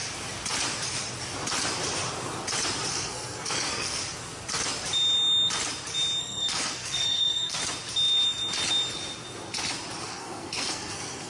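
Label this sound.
bag making machine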